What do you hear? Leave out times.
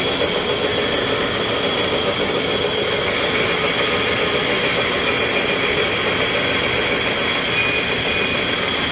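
CNC machining center face-milling a forged steel front-axle I-beam under flood coolant: a steady cutting and spraying noise with a thin, high steady whine.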